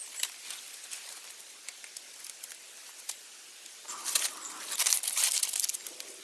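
Dry palm fronds rustling and crackling as they are handled, with faint scattered ticks at first and a louder, crinkly stretch from about three and a half seconds in.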